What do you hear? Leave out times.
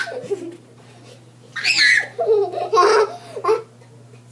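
Young boys laughing in several loud bursts, with high-pitched vocal cries, separated by short quiet gaps.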